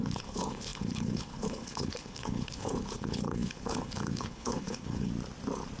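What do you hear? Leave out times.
Kitten purring steadily in soft rapid pulses, with small irregular sucking clicks as it suckles.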